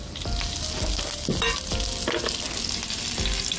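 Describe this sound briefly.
Curry leaves sizzling and spattering in hot coconut oil in a pan.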